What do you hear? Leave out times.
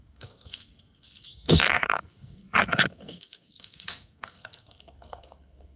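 Plastic packaging on a Blu-ray case crinkling and tearing as it is handled and pulled open, with scattered clicks.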